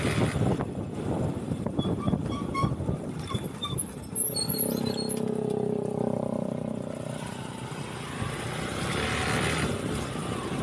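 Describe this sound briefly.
Wind buffeting a phone's microphone while riding in a moving vehicle, with engine and road noise underneath.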